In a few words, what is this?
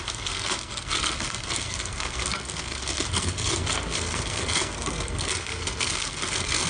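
plastic bag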